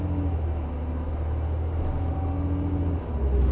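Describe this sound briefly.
City bus heard from inside the passenger cabin while driving, its engine and drivetrain making a steady low drone.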